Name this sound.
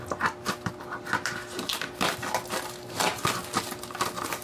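plastic wrap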